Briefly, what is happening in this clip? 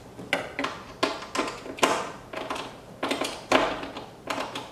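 Screws being hand-started with a screwdriver into a carbon fibre engine surround.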